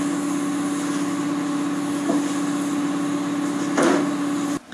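Electric angle grinder running steadily at free speed, a steady hum with no grinding on metal. A single sharp knock about four seconds in, and the sound cuts off abruptly near the end.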